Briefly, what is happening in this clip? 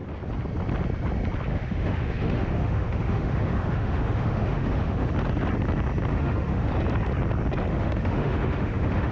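Wind rushing over the camera microphone while riding a Honda CRF250 Rally motorcycle.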